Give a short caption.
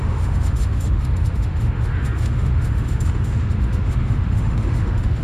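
Wind buffeting the microphone of a camera carried on a walk, a steady low rumble, with light, rapid clicking and jingling over it.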